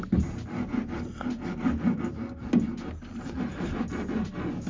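Small hand roller pressed hard and rolled back and forth over Kilmat foil-backed butyl sound-deadening mat, an irregular scraping rub of many short strokes. Two sharper knocks stand out, about a third of a second in and near the middle.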